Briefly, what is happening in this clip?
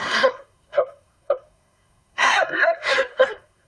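A person wailing and gasping in distress in short, high-pitched cries whose pitch rises and falls.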